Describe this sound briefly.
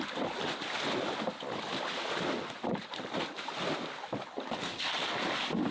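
Water splashing and sloshing without pause, in many short irregular splashes, as of someone working through shallow stream water.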